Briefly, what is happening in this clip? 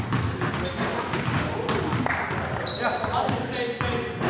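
Basketball game play on a hardwood gym floor: the ball bouncing repeatedly, mixed with indistinct shouts from the players, all echoing in the large gym.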